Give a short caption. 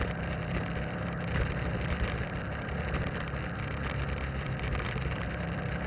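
Motorbike engine running steadily while riding, with wind and road noise rushing over it.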